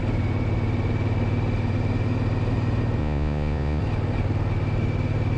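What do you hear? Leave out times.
Triumph Scrambler 900's parallel-twin engine running steadily while the motorcycle cruises along the road.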